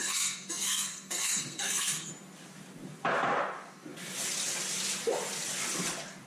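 A kitchen knife being sharpened, about five scraping strokes at two a second. Then a short clatter, and a kitchen tap running into the sink for about two seconds.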